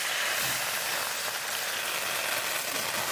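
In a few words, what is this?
frying food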